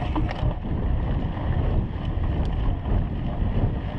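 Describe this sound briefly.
Wind rushing over the microphone, mixed with the rumble and rattle of a mountain bike rolling fast over a dirt singletrack, its tyres on packed earth and leaves. The noise is steady.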